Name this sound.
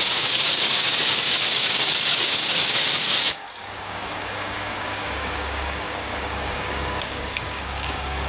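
water spray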